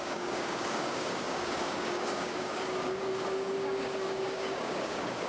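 Boeing 757 jet engines running at approach power as the airliner comes in low to land: a steady rushing noise with a held low whine that grows stronger and rises slightly about two and a half seconds in.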